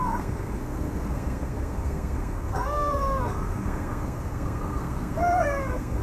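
A brown tabby cat meows three times, a few seconds apart, each short call sliding down in pitch at its end.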